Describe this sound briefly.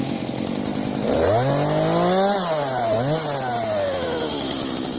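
Two-stroke Stihl chainsaw coming off a cut and dropping to a steady idle.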